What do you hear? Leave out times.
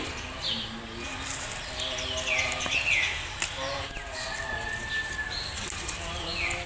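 Small birds chirping with repeated short, falling calls over steady outdoor background noise.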